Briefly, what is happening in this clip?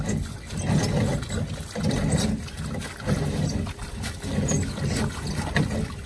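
Wet shrimp net being hauled hand over hand out of the water over a boat's side, water streaming and dripping off the mesh.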